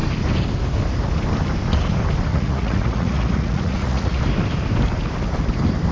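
Steady low wind buffeting and rushing on the camera's microphone from a recumbent bicycle's fast downhill descent.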